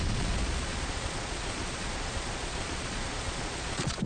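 A steady, loud rushing hiss like TV static, slowly fading, with a couple of sharp thuds right at the end.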